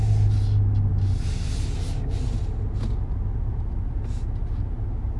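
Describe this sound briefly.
Land Rover Defender 90's 3.0-litre straight-six idling with a low, steady drone.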